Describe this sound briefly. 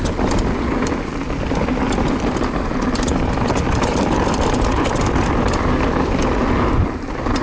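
2022 Nukeproof Dissent Comp mountain bike descending a rough dirt trail: a steady low rumble of tyres rolling over dirt and rocks, with frequent sharp clatters and knocks from the bike.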